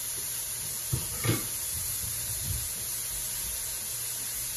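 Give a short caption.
Pork and vegetables stir-frying in oil in a nonstick skillet on high heat: a steady sizzle.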